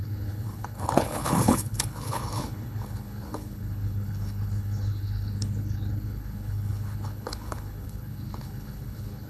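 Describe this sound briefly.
Hands digging through loose potting soil in a container and handling harvested sweet potatoes: soil crunching and rustling with scattered sharper clicks.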